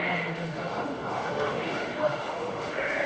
Szreniawa, National Museum of Farming, barn - visitors among farm animals
visitors walk and talk around the barn looking at pigs, goats, chicken, rabbits and other small farm animals.
Szreniawa, Poland